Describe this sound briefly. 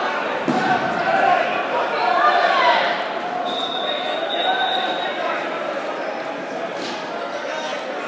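Dodgeballs bouncing and smacking on a hard gym floor in a few separate strikes, over the distant calls and chatter of players, echoing in a large gym.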